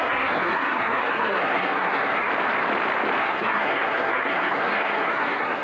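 Audience applauding: a dense, steady burst of clapping that begins to fade out near the end.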